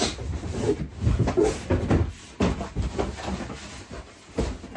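Irregular knocks, scrapes and rustles of objects being moved and handled, the loudest knock about one and a half seconds in.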